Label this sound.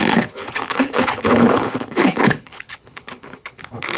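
sequin-filled balloon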